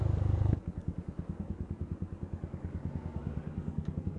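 A loud, steady low rumble for about a second, then a sudden drop to the Bajaj Pulsar 220's single-cylinder engine idling, an even pulse of about ten beats a second.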